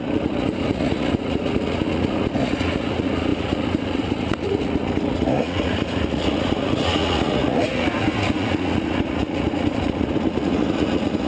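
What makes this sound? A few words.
dirt bike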